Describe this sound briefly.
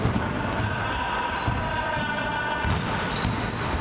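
A basketball bouncing on a gym's wooden floor during play.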